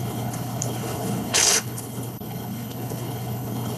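A single short metallic click about one and a half seconds in, from the metal fly-tying tools at the vise, over a low steady hum.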